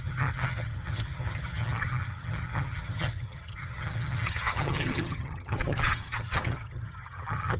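Surfboard riding a breaking wave: water rushing and spraying against the board and the board-mounted camera, with a heavy low rumble and frequent splashes. Near the end the rush drops away, leaving only small splashes and lapping.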